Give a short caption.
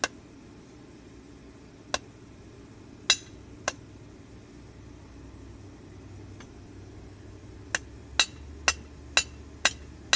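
Hand hammer striking hot steel on a chain-wrapped steel anvil as a cold chisel's tip is forged down toward a narrow point.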